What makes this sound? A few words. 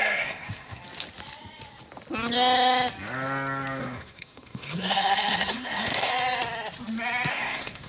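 sheep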